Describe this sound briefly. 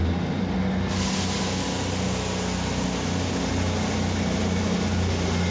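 Eight-coach South Western Railway diesel multiple unit pulling out past the platform.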